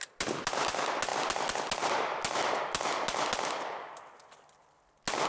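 Semi-automatic pistols fired in rapid strings, shots a few tenths of a second apart, each trailing an echo. The firing falls silent about four seconds in, then starts again less than a second later.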